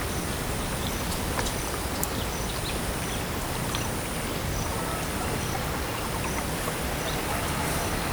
大鳥溪, Daniao, Dawu Township - On the dry river
In the valley area, Bird call, Dog barking, traffic sound, On the dry river
Zoom H2n MS+XY